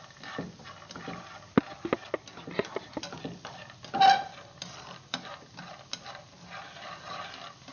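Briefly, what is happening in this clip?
Roasting peanuts with garlic being stirred with wooden chopsticks in a nonstick frying pan: steady rattling and scraping of the nuts against the pan as they are tossed so the sugar and seasoning coat them. One louder clack comes late on.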